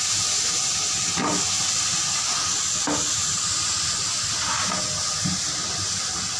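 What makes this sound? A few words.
frying food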